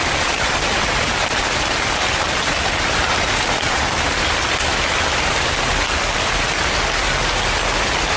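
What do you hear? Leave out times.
Steady rain falling, an even hiss with scattered single drop ticks.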